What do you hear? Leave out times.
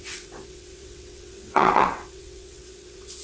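Kitchenware handled on a counter.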